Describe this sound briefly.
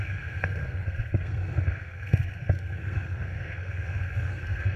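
Steering-wheel snow sled sliding and bumping through snow.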